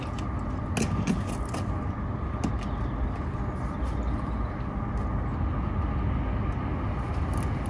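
Steady low rumble of an engine running, with two sharp knocks about half a second in.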